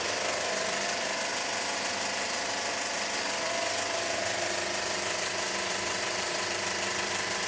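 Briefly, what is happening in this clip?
35 mm cinema film projector running with a steady mechanical noise that does not change.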